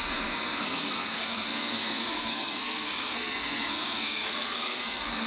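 Handheld cordless mini vacuum cleaner, converted into an air blower, running with a steady airy hiss that holds the same level throughout.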